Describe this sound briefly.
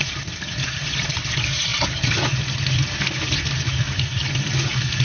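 Tap water running steadily into a stainless steel sink, splashing over a raw pig's heart as it is rinsed and squeezed by hand.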